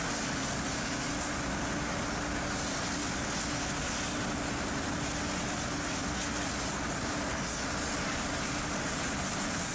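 Car-wash pressure washer spraying a car: a steady, loud hiss of water with a constant hum underneath.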